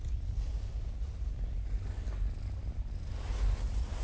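Steady low wind rumble on the microphone, with a cat's paws scratching and digging in beach sand.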